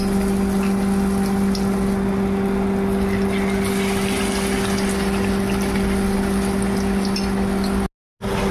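Spoonfuls of cabbage, carrot and egg fritter batter sizzling as they fry in hot oil in a frying pan: a steady bubbling hiss with light crackles over a steady low hum. The sound cuts out briefly near the end.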